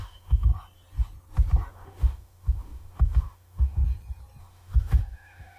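Irregular dull low thumps, about two a second, with a few sharper clicks among them: a computer mouse being moved and clicked on a desk, picked up by the microphone.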